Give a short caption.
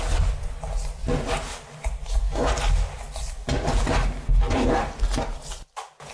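Hands kneading a shaggy bread dough on a work surface, with soft squishing, rubbing and dull thuds as it is pressed and folded.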